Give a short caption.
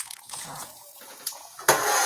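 Handling sounds at a pot of risotto on the stove.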